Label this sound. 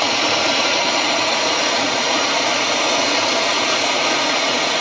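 propane torch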